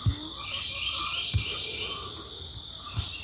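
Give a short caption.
A steady, high-pitched insect chorus.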